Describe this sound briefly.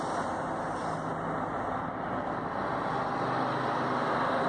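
Articulated BRT bus driving past close by, its engine running with a steady low hum over broad road noise.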